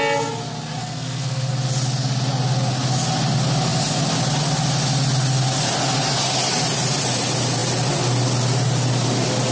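Diesel locomotive horn sounding one blast of about a second as the train approaches. Then the locomotive's engine and the LHB coaches run through at high speed, a loud, steady rumble and rush of wheels on rail.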